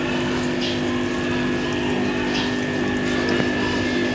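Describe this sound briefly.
Electric pond pump running with a steady hum, with water bubbling and trickling at the surface.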